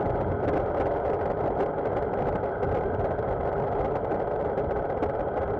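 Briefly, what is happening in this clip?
Motorcycle engine running under way, with steady road and wind rush.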